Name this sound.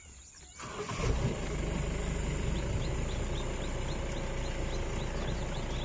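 jeep engine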